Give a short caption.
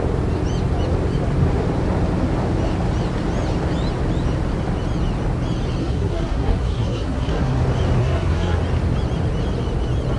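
Steady low drone of a large ship's engines.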